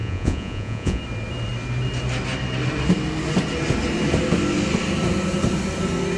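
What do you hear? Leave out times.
Double-deck electric passenger train pulling away from a station platform: a motor whine slowly rising in pitch as it gathers speed, over the rumble of the cars with sharp clicks from the wheels running over the rails.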